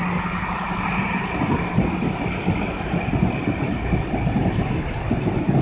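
Steady low rumble of road traffic, with a faint thin high tone in the last few seconds.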